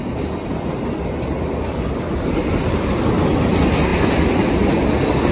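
Freight train of tank cars rolling past, steel wheels running over the rails, growing steadily louder.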